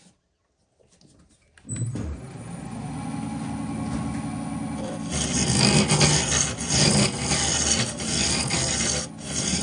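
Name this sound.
wood lathe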